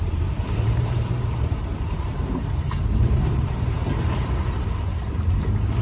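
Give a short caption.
Pickup truck engine running at low revs as the truck wades slowly through a shallow river, a steady low rumble that swells and eases a little.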